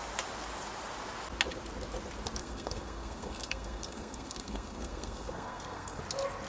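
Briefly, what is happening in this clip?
Wood fire crackling in a brick oven, scattered sharp pops and snaps over a steady hiss, while the oven heats up and the soot burns off the dome.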